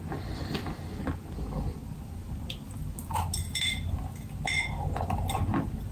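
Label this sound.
chalk eating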